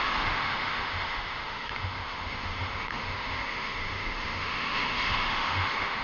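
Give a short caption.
Surf foam and small breaking waves washing and splashing around a kayak's hull.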